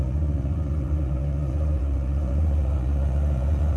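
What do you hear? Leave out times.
Off-road Jeep engine running and revving, its pitch rising and falling as the throttle changes.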